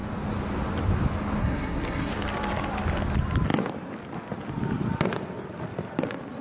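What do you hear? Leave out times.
Aerial fireworks shells bursting overhead.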